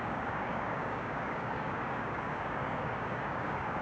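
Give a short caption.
Three diesel-electric freight locomotives, a GE AC44C6M leading, approaching at the head of an intermodal train: a steady engine rumble mixed with the rolling noise of the train.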